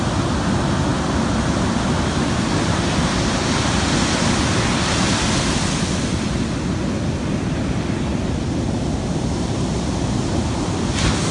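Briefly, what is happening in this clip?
Heavy ocean surf.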